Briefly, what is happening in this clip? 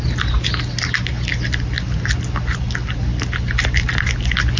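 A cat crunching dry kibble, quiet rapid cracks as it chews without a break.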